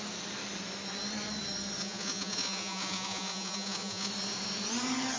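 250 mm FPV quadcopter with SunnySky 2300kv brushless motors and Gemfan 5x3 propellers, hovering with a steady whine of motors and props that starts abruptly. About four and a half seconds in, the pitch rises as it throttles up, then sweeps down as it flies away.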